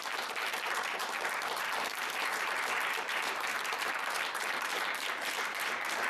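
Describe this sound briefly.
Audience applauding: many hands clapping together, dense and steady.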